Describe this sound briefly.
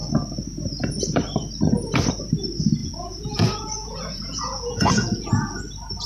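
A few sharp plastic knocks and clicks, three of them louder, as a blender jug is lifted off its base and handled, over a steady high drone of insects.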